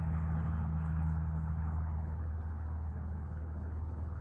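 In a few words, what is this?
engine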